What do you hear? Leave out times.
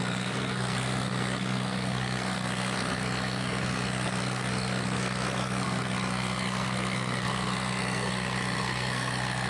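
Farm tractor engine running steadily at a tractor pull.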